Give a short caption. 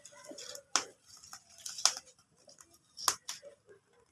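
Cooking over a wood fire: scattered sharp clicks and light metallic clinks as roti is handled on an iron tawa beside steel bowls.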